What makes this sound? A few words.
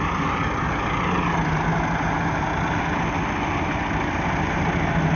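tractor engine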